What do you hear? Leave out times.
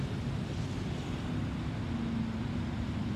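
Airbus A320neo with CFM LEAP-1A turbofan engines flying over at height.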